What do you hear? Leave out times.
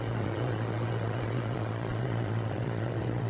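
Hydromassage bed running: its pump and water jets make a steady low hum with a rushing wash over it that swells and eases slightly.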